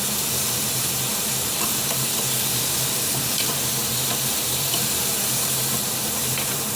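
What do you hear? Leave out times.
Marinated duck meat sizzling steadily on a hot Korean barbecue grill plate, with scattered clicks of metal tongs against the grate as the pieces are turned.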